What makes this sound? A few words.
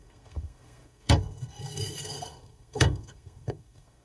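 woodworking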